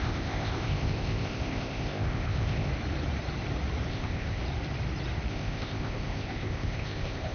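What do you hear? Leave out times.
Steady splashing of water falling from a tiered stone fountain, mixed with the running of city traffic.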